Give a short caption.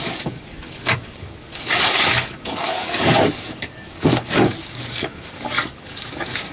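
Irregular knocks, clicks and clattering handling sounds.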